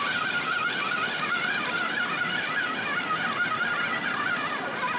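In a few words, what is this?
fishing reel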